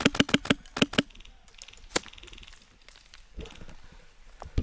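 Airsoft rifle firing: a quick string of sharp shots in two bursts in the first second and a half, then a single shot about two seconds in. Softer thuds and rustling follow near the end.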